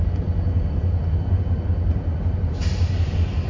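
Steady low rumble, with a sudden hiss of air brakes releasing about three seconds in that fades away over a second or so.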